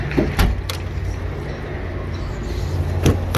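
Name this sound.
car door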